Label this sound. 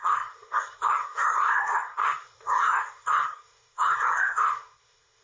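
dog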